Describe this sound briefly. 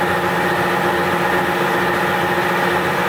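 UMM-20 hydraulic testing machine running under load as it slowly compresses a wooden cube across the grain: a steady motor-and-pump hum with several constant tones.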